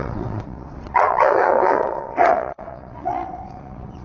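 A dog barking: a quick run of about four loud barks, then another single bark, then a shorter, softer one.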